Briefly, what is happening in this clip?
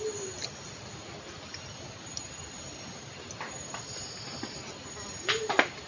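White-eared brown dove cooing.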